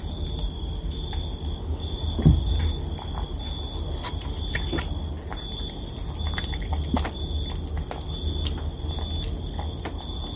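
Kittens chewing food: faint scattered clicks and crunches, over a high, steady tone that pulses on and off a little more than once a second.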